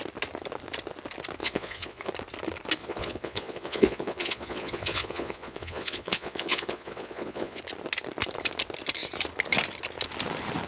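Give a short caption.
Sectioned tent poles being pulled apart and folded.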